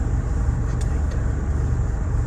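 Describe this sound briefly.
Steady low rumble of a car running, even in level throughout.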